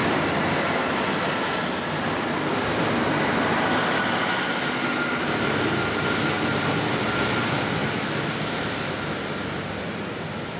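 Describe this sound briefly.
Two coupled V/Line VLocity diesel multiple units pulling away from the platform. The engines run loudly with a high whine that climbs in pitch as the train accelerates.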